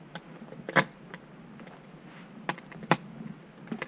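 A handful of irregular sharp clicks and snaps from someone walking on the forest floor with a handheld camera: footsteps on twigs and handling noise. The loudest click comes about a second in.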